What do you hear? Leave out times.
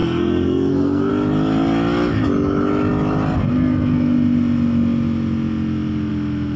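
Ducati 1098S sport bike's L-twin engine running under way.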